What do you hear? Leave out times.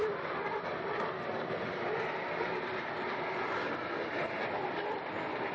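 Unlimited racing hydroplanes running at speed across the water, their turbine engines making a steady, dense rush of noise with a faint wavering whine.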